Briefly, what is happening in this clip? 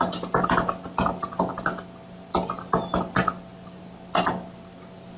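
Typing on a computer keyboard: a fast run of keystrokes, a short pause.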